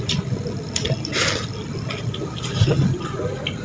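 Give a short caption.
Eating sounds from hand-eating rice.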